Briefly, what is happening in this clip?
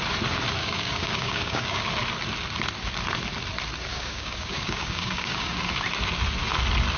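Mobility chair's tyres rolling over a gravel dirt trail: a steady crackling hiss with a few faint clicks and a low rumble underneath.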